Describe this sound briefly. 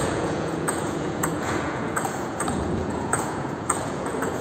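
Table tennis rally: the ball clicking off the bats, one of them on a DHS Hurricane Long 5 blade, and bouncing on the table.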